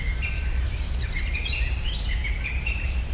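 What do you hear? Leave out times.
Woodland ambience: many birds chirping and calling over a low steady rumble.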